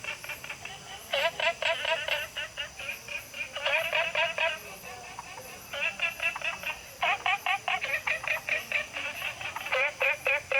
青蛙ㄚ 婆的家, Taomi Ln., Puli Township - Small ecological pool
Frogs chirping, Small ecological pool
Zoom H2n MS+XY